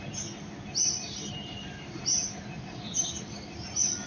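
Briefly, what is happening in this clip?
Birds chirping throughout: many short, high chirps, with several longer calls now and then.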